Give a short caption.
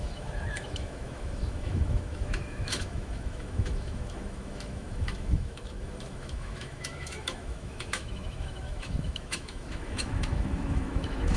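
Metal clicks and rattles of shotgun parts being handled during cleaning and oiling. Sharp single clicks are scattered throughout.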